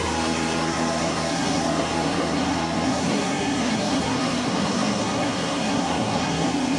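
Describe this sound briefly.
Kubota BX compact tractor's three-cylinder diesel engine running at a steady speed.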